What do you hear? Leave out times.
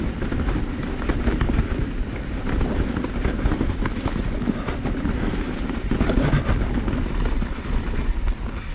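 Kona Process X mountain bike descending rocky dirt singletrack at speed: a continuous rumble and clatter of the tyres over dirt and rocks and the bike rattling.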